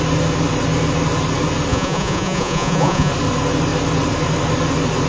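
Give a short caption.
Steady hum of a fan motor running, a constant drone with a low buzz over an even hiss.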